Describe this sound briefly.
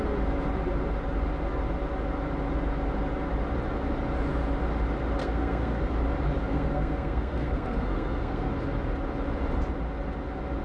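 Interior sound of a Scania-chassis Alexander Dennis Enviro300 single-deck bus on the move: a steady low engine and road rumble, with the engine note stepping up and down several times as it changes speed, over light rattles from the interior.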